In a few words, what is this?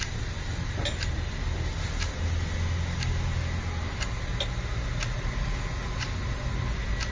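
ticking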